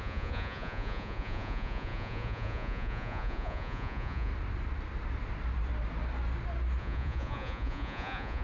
Kuaiji Road, Shanghai - In the Street
Walking in the small streets, Binaural recordings, Zoom H6+ Soundman OKM II
Shanghai, China